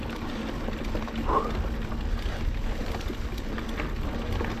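Wind buffeting a chest-mounted GoPro microphone while riding a mountain bike, with the knobbly tyres rolling over dry dirt: a steady noisy rumble.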